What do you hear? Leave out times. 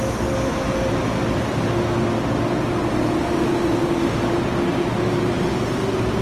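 JR East 485-series electric train pulling out and gathering speed, getting steadily louder as its motors and wheels run past.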